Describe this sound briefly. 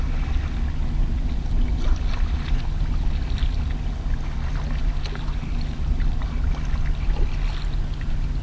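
Kayak paddle strokes, the blades dipping and dripping water in irregular splashes, over a steady low rumble and hum.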